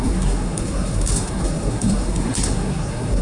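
Computer keyboard keys clicking in an irregular run as a terminal command is typed, with two louder keystrokes about one and two and a half seconds in, over a low steady hum.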